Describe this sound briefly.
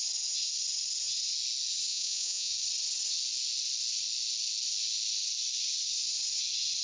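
Insect chorus buzzing loudly and steadily at a high pitch, with a slight pulsing.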